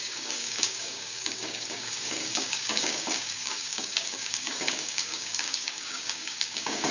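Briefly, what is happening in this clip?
Chopped onions sizzling in hot oil in a non-stick kadhai while a spatula stirs them.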